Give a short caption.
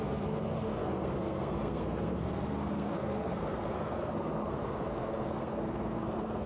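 Steady low mechanical hum of vehicle engines running, with a constant low pitch and its overtones.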